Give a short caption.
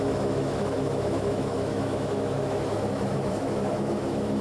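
A Saab 340's two General Electric CT7 turboprop engines and propellers running, heard from inside the cockpit.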